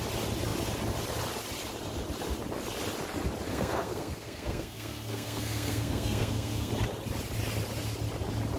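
Motorboat under way: a steady low engine drone under wind buffeting the microphone and water rushing along the hull.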